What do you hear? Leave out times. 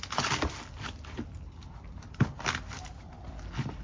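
Black plastic compost bin's bottom harvest hatch being worked loose and pulled off: scattered plastic clicks, knocks and scrapes.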